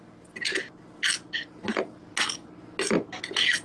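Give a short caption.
Metal spoon mixing thick cake batter in a bowl, scooping from the bottom to fold in the baking powder: about a dozen short, irregular scrapes and taps against the bowl.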